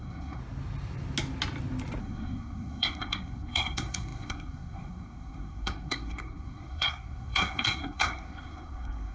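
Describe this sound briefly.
Click-type torque wrench ratcheting in short bursts of sharp clicks, tightening the Polaris primary clutch cover bolts in a crisscross pattern to about 100 inch-pounds.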